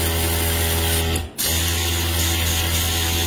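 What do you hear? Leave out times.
Small airbrush compressor running with a steady hum while the airbrush sprays paint onto a nail tip.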